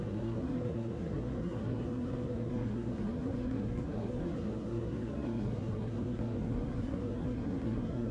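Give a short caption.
John Deere combine running steadily while harvesting wheat, heard beside its header as the reel and cutter bar take in the crop.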